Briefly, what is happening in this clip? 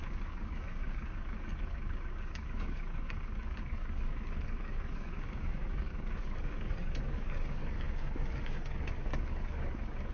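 Car cabin noise while driving slowly on a rough gravel road: a steady low rumble of tyres and engine, with scattered small clicks and knocks.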